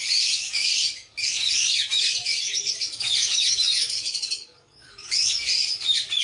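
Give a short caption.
Lovebirds chattering: a dense stream of rapid, high-pitched chirps and squeaks, broken by several brief gaps.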